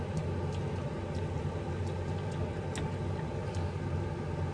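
Steady low mechanical hum, like a kitchen fan, with a pan of nishime simmering. A metal ladle clicks sharply against the pan a few times.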